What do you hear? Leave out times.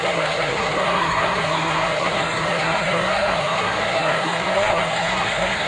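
Two-stroke chainsaw running at high revs as it cuts lengthwise along a hewn log.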